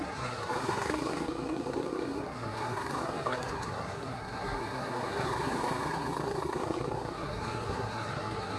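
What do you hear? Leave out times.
Small motorcycle engine running under way, with wind rushing over the bike-mounted microphone.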